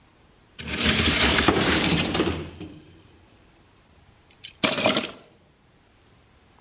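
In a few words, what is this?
toy car track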